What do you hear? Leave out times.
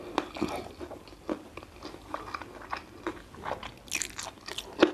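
Close-miked eating: irregular crunchy bites and wet chewing of rice, fried omelette with chili sambal and raw vegetables.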